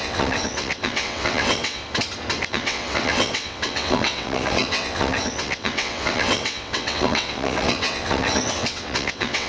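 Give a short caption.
Alpine coaster cart running down its steel rail track, its wheels keeping up a steady, rapid clatter.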